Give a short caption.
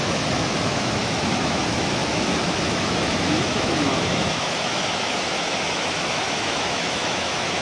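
Düden Waterfall and the river below it: a steady, even rush of falling and flowing water.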